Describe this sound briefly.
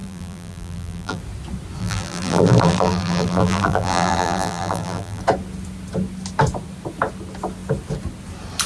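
Tarot cards being drawn from a deck and laid down on a wooden table: soft, irregular clicks and taps.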